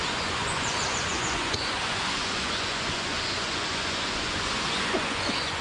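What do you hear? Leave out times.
Steady rush of a rocky mountain stream tumbling over small cascades, with short high bird chirps now and then.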